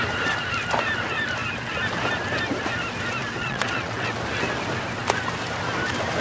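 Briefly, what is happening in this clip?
A flock of birds calling continuously, many short calls overlapping, with a steady low hum beneath.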